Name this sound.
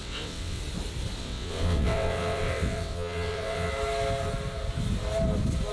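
steam locomotive whistle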